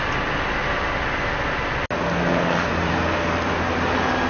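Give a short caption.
Kobelco excavator's diesel engine running steadily while it holds a precast concrete drainage box section on slings.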